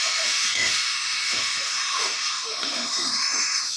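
Onion masala for fish curry sizzling in oil in a pot as tomato sauce is poured in and stirred with a wooden spatula, with one sharp knock against the pot about a second in.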